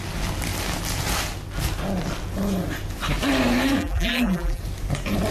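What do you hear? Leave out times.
A toy poodle and a mongrel dog play-fighting.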